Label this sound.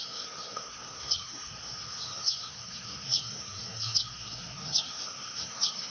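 bird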